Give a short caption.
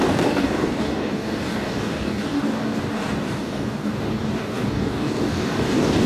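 Double-stack intermodal container well cars of a freight train rolling past at close range: a continuous rumble and clatter of steel wheels on rail, swelling louder a few times.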